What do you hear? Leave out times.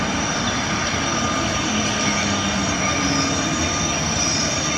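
Newag Griffin EU160 electric locomotive hauling passenger coaches slowly into the station: a steady rolling rumble with faint, steady whining tones above it.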